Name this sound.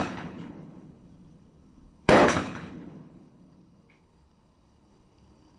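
rifle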